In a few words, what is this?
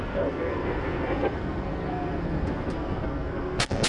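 police siren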